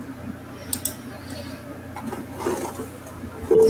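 Mostly quiet room tone with two faint, short clicks close together about a second in. A man's voice starts near the end.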